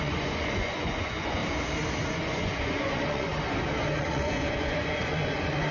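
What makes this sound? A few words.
freight train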